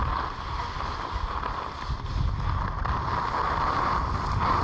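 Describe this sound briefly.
Wind buffeting an action camera's microphone during a ski run down a groomed piste, mixed with the steady hiss and scrape of skis on hard snow.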